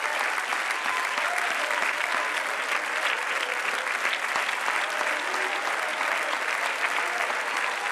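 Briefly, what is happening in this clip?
A large congregation applauding steadily and long, a standing ovation of praise.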